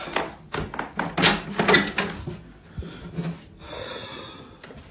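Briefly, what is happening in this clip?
A handheld phone recording moving through a quiet room, with rustling and handling noises.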